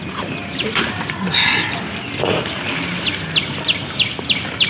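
A bird calling in a quick run of short, falling chirps, about four a second, in the second half. There is a single sharp tap about two and a half seconds in.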